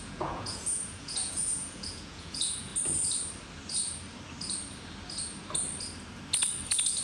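Birds chirping in a park recording: a short, high chirp repeated about twice a second, each note dropping in pitch, over faint outdoor background hiss.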